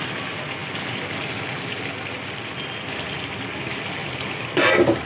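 Chicken pieces and masala gravy frying in an aluminium kadai: a steady sizzle as the meat is sautéed in the spiced potato gravy. A sudden loud noise, about half a second long, cuts in near the end.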